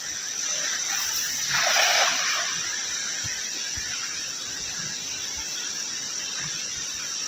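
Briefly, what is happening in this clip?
Steady high drone of rainforest insects.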